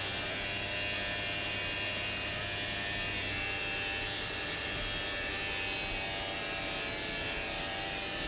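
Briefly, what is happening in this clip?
Hydrovac excavator's vacuum system running: a steady drone with a high whine over it as the suction hose draws mud and water out of the excavation.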